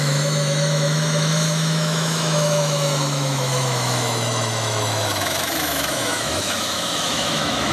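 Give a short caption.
Diesel pro stock pulling tractor running flat out under load on a pull.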